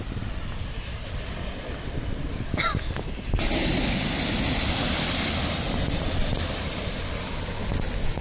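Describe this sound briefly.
A small car drives through knee-deep floodwater, its wheels throwing up a wave of spray.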